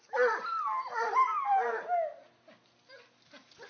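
A dog barking in play: a quick run of pitched, yelping barks, several sliding down in pitch, over about two seconds. The barking stops a little past halfway, leaving only faint patter.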